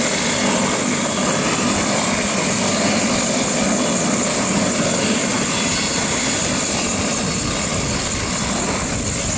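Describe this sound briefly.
Bell 206-type light turbine helicopter running on the ground with its rotors turning, a steady high turbine whine over the rotor noise.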